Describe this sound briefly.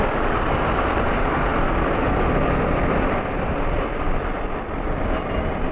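Riding on a motorcycle: a steady rush of wind noise over the microphone, with engine and road rumble underneath.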